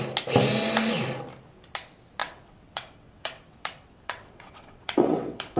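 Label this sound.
electric motor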